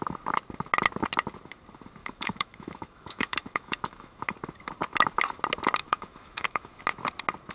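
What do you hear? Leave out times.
Raindrops striking close to the microphone.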